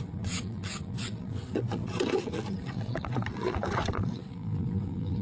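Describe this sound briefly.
Wooden-handled wire brush scrubbing the sole of a Shire horse's hoof.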